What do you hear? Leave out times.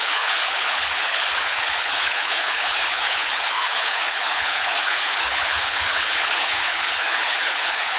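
A congregation clapping together in steady, unbroken applause.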